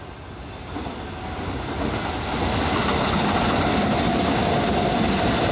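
Kintetsu electric train running past along the platform track, its wheel and motor noise growing louder as it nears and loudest in the second half.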